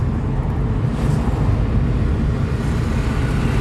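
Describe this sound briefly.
Steady low rumble of road and engine noise inside a moving car.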